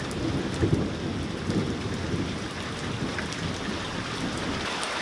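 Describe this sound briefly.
Thunderstorm.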